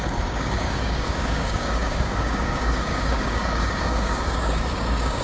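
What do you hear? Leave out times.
Compost-turning machine running steadily as it turns a windrow of mushroom compost.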